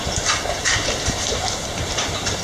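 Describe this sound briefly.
Dog's claws clicking on a tiled floor: a few scattered light taps.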